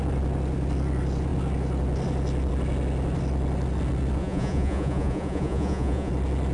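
A pleasure boat's engine running steadily at cruising speed, heard loud and close on board as a deep, unbroken drone.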